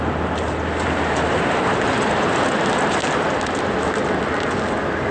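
Surf washing steadily onto the beach.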